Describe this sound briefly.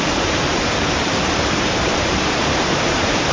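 Mountain stream cascading over mossy boulders in small waterfalls.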